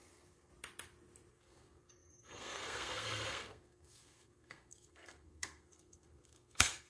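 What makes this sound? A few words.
cordless drill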